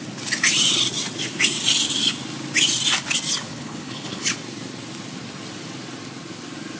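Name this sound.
monkey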